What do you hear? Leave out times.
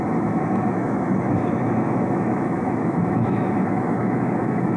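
Steady road and engine noise of a moving vehicle, heard from inside its cabin, muffled.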